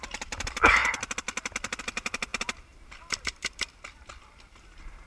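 Paintball markers firing in rapid fire, about a dozen shots a second, with a louder crack about a second in. The fire stops near three seconds in, and a short burst of about six shots follows.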